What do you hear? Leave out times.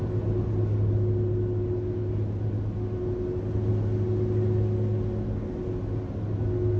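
Staten Island ferry's engines running with a steady low drone and an even hum tone above it, as the boat eases into its slip to dock.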